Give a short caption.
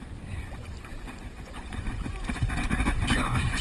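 A carp shot with a bowfishing arrow being hauled out of the creek onto the bank.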